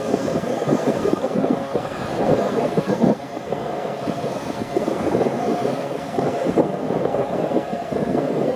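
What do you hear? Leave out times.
Moped engine running steadily under way, heard from the moped being ridden, a continuous rough, rattly drone.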